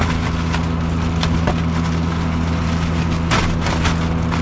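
A steady low mechanical hum, with a few light clicks and rustles as a new pleated cabin air filter is handled.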